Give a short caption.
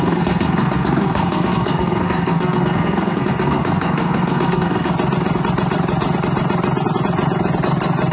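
Yamaha L2 two-stroke single-cylinder engine running through an aftermarket DT-style downpipe exhaust.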